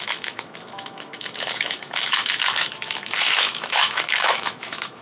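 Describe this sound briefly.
Foil booster-pack wrapper being torn open and crinkled by hand.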